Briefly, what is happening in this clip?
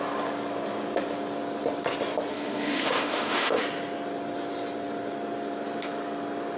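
Unboxing handling: a cardboard phone box and plastic-wrapped accessories rustle and knock, with scattered clicks.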